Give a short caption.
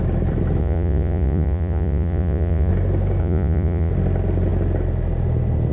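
Cessna 172 Skyhawk's piston engine and propeller running at low power while the plane taxis, heard from inside the cabin as a steady drone.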